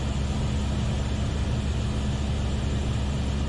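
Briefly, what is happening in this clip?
Airbus helicopter cabin noise in cruise: a loud, steady drone of turbine and rotor with a low hum and hiss.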